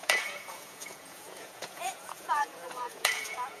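Two sharp cracks of a bat striking a baseball during batting practice, about three seconds apart, each followed by a brief ringing tone.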